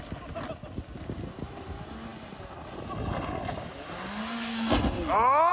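A driverless Ford Focus's engine running at full throttle, its pedal held down by a wedged board, as the car speeds downhill toward a jump; the engine pitch climbs late on, with wind on the microphone. About four and a half seconds in there is one loud thump as the car hits the jump, followed by rising-and-falling high sounds as it leaves the ground.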